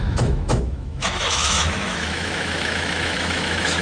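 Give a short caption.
Three sharp clunks of car doors shutting.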